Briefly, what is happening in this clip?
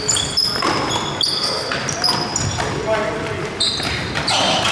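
Live pickup-style basketball game in an echoing gym: the ball bouncing on the hardwood floor, sneakers squeaking in short high chirps, and players calling out across the court.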